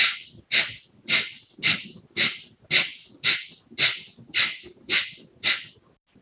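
A person doing Kapalbhati breathing: eleven sharp, forceful exhalations through the nose, about two a second, then stopping. This is one counted set of the breathing exercise.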